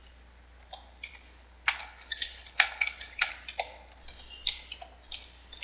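Computer keyboard being typed on: a faint run of irregular key clicks that begins about a second in.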